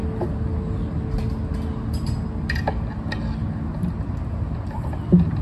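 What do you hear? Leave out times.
Handling noise from an acoustic guitar and its cable being plugged in between songs: scattered clicks and knocks over a steady low PA hum.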